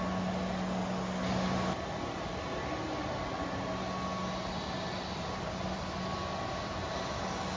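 Sinto autonomous floor-scrubbing robot running as it drives across a tiled floor: a steady motor hum over an even whirring hiss, briefly louder about a second in.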